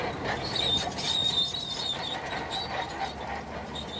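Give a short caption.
Heavy earthmoving machinery at work: engines running with metallic squealing and clatter, typical of a crawler bulldozer's steel tracks.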